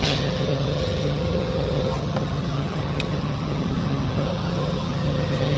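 Automatic tunnel car wash heard from inside the car: a steady rumble and hum of the wash machinery, with water spraying and cloth wash strips swishing over the windshield. A few brief ticks stand out over the noise.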